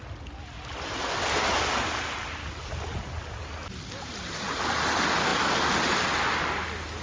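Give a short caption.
Black Sea waves washing onto the shore: a steady rush with two swells as waves break.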